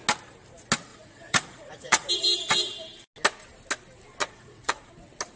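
A wooden baton knocking on the back of a large blade to drive it through a thick cut of catla fish, about ten sharp knocks roughly half a second apart. A short tonal sound comes partway through.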